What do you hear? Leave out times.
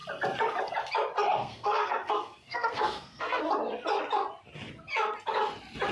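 Kuroiler FFG chickens squawking and clucking as a cockerel is caught: a fast run of loud calls.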